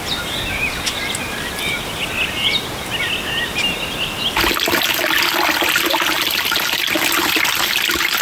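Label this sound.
river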